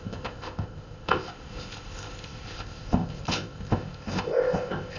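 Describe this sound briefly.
Hands working an old wiring loom out of a car's bare steel bulkhead: wires, clips and grommets rubbing and scraping on the metal, with irregular clinks and knocks of metal parts and tools.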